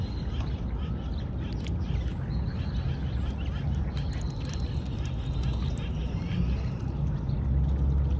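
Outdoor ambience by a lake: a steady low rumble, with faint high bird calls and a few scattered clicks.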